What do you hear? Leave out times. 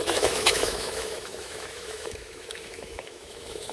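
Onewheel electric boards riding a trail of dry leaves: a steady hub-motor whine with the tyres crackling and popping over leaves and twigs.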